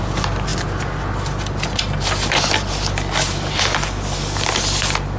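Paper pages of a handmade journal being handled and turned: soft rustles and small crisp clicks, with a brief sliding swish near the end, over a faint steady low hum.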